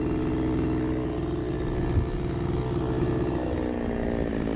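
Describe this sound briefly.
Stihl 021 two-stroke chainsaw running at high throttle while cutting cherry logs.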